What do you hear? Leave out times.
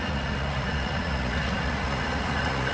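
Norfolk Southern diesel freight locomotives sounding their multi-chime air horn at a grade crossing.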